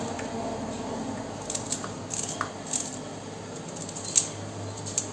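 Small knife cutting through fresh green garlic stalks held in the hand, a short crisp snip with each cut at irregular intervals. A low steady hum runs underneath.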